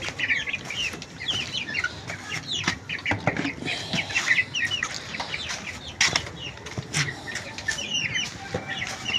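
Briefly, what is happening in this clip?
Chickens and chicks feeding: many short, high peeps with some clucking, and bursts of wing flapping.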